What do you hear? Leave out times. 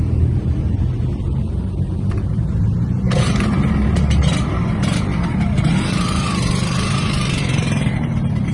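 Motorcycle engine running.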